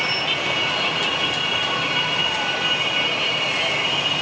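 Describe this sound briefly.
Massed engines of a large pack of small motorcycles riding past together, a steady loud drone with a high whine running through it.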